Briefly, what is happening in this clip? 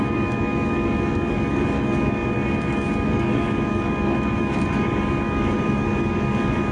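Airbus A320 jet engines and rushing air heard from inside the passenger cabin during climb: a steady, loud roar with a constant thin whine over it.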